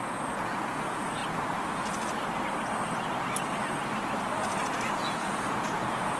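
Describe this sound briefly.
Outdoor background ambience: a steady distant hum.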